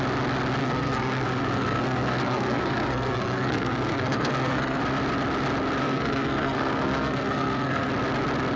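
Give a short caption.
Dirt bike engine running while riding, recorded very loud.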